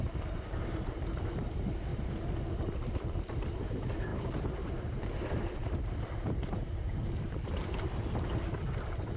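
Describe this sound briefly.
Wind buffeting the bike-mounted camera's microphone on a fast mountain-bike descent, over the rumble of knobby tyres on a dry dirt trail. The Trek Remedy 8 full-suspension bike keeps up a clatter of clicks and knocks over the bumps.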